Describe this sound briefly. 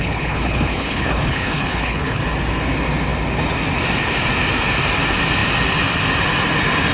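A train running along the track, a steady mix of running and rail noise with no words.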